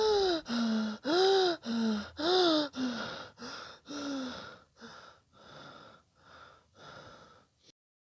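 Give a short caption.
A man panting and gasping in fright.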